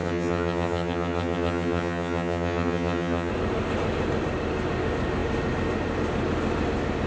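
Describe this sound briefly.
1998 Mitsubishi Fuso Aero Midi MK (KC-MK219JVF) city bus under way, heard from inside the passenger cabin: steady diesel engine and drivetrain noise over road rumble, with a faint steady high whine.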